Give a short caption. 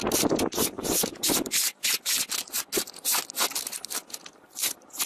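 A sharpened karambit blade ground from bearing steel slicing through a sheet of paper, making a quick irregular run of short, crisp cutting sounds.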